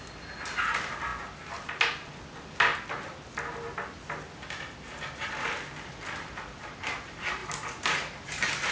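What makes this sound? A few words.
willow rods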